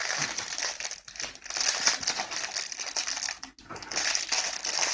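Thin clear plastic bag crinkling as hands pull and tear open the wrapper around a small toy doll, with a brief pause a little before the end.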